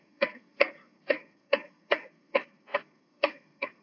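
Kitchen knife chopping a spring onion on a plastic cutting board: about ten even chops, roughly two and a half a second.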